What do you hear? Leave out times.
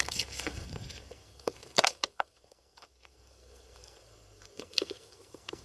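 Handling noise.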